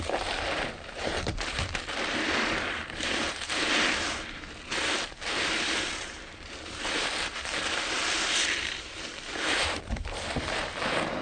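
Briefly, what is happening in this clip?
Wet sponges squeezed over and over in thick shampoo suds.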